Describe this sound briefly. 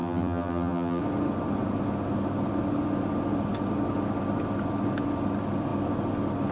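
A steady mechanical hum holding several fixed tones.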